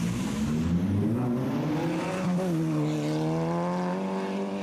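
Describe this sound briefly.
A car engine revving hard, its pitch rising and falling again and again, with tyres spinning and squealing on the wet road as the car is driven in a burnout or donut.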